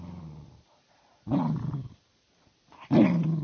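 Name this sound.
dog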